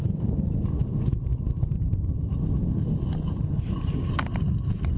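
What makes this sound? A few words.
thunder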